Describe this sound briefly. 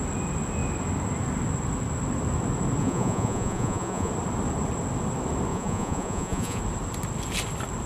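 Steady, high-pitched insect trill, one unbroken tone, over a faint outdoor hiss.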